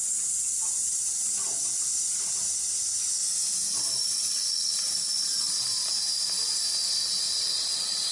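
Steady high-pitched hiss that starts and stops abruptly, with a faint tone inside it sinking slowly in pitch.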